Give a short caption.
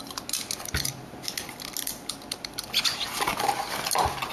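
Cardboard shipping mailer handled and pulled apart by hand.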